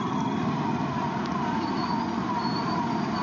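Hot oil sizzling steadily in a large iron kadai as a batch of batter fritters deep-fries, with a faint falling chirp repeating about twice a second over it.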